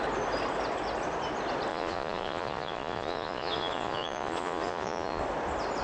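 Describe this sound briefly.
Steady rush of a river.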